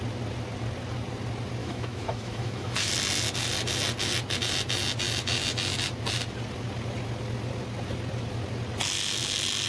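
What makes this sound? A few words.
welding arc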